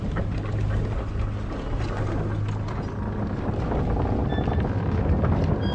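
A steady low rumble with a rushing, crackly noise over it.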